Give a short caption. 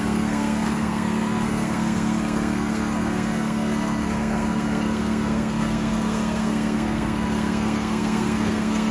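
Larue D60 snow blower working with the dump truck it is loading, both diesel engines running with a steady, unchanging drone as the blower throws snow into the truck.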